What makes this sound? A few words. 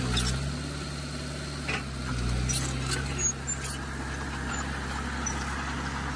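bulldozer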